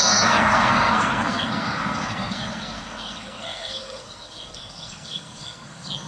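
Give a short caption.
Birds singing outdoors.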